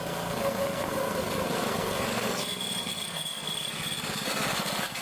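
Mini bike's small single-cylinder engine running as the bike rides up, its firing pulses becoming distinct from about halfway in as it comes closer.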